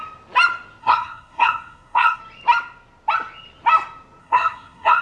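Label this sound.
dog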